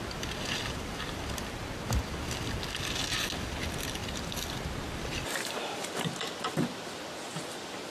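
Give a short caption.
Bark being peeled off a freshly felled log by hand tool.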